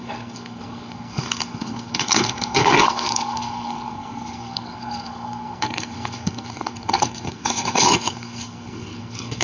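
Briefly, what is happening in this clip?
A small metal blade slitting packing tape along the seam of a corrugated cardboard box, with scattered clicks and short scrapes.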